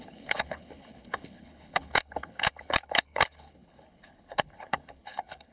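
Irregular sharp clicks, knocks and rattles of hunting gear being handled and moved, thickest in the first three and a half seconds and sparser after.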